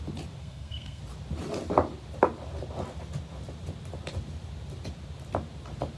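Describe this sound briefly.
Glitter slime being squeezed and pressed down into a small plastic tub by hand, giving scattered soft clicks and pops.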